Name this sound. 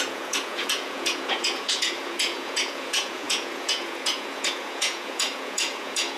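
ticking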